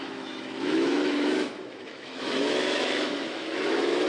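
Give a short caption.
Tough-truck competition truck's engine revving, its pitch rising and falling as the throttle is opened and lifted again.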